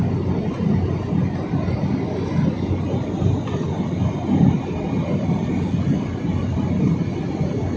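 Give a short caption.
Steady low noise of a passenger airliner in flight heard inside the cabin: engine and airflow noise with no distinct tones or events.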